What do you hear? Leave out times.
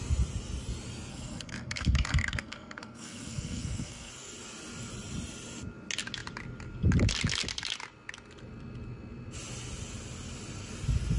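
Aerosol spray-paint can spraying in a series of short hissing bursts with brief pauses between them, as thin passes of paint go onto steel rifle magazines. A few louder rushes of noise stand out along the way.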